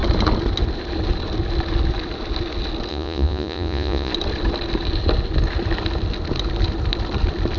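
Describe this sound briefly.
Mountain bike rolling fast over a gravel dirt road: tyres crunching, small rattles and clicks from the bike, and a low rumble of wind on the bike-mounted camera's microphone.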